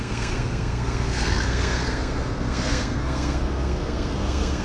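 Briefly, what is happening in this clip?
Engine and road noise of a moving vehicle heard from inside the cabin, a steady low drone.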